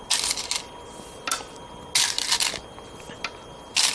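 Go stones clicking sharply onto a wooden Go board as moves are played out, in several short clusters of clicks about a second apart.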